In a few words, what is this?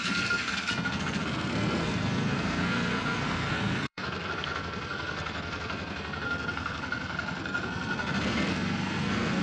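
engine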